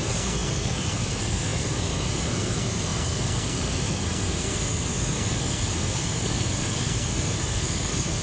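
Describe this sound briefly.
Steady cabin noise of a helicopter in flight: a deep, even drone of engine and rotor, with a faint high steady whine over it, heard inside the cabin.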